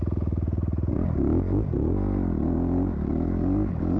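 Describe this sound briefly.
Dirt bike engine being ridden, its pitch rising and falling again and again as the throttle is opened and shut.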